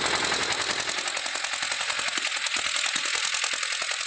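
Ship's emergency fire pump engine running with a fast, even clatter under a steady hiss while the pump feeds a fire hose jet. About a second in, the deep part of the sound falls away, leaving mostly the hiss and clatter.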